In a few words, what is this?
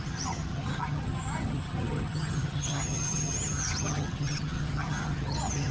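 monkey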